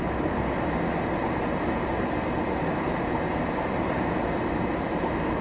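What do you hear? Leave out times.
Steady engine and tyre noise heard inside a vehicle driving on a snow-covered road.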